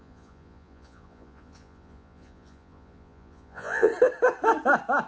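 A person laughing: a rapid run of loud 'ha-ha-ha' pulses, about five a second, starting about four seconds in.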